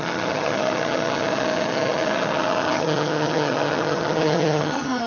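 High-powered countertop blender motor running at speed, blending a thick walnut, date and almond-milk mix. About four and a half seconds in it is switched off and the motor starts spinning down, its whine falling in pitch.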